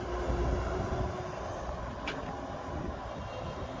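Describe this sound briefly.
Heavy diesel engine of an excavator working.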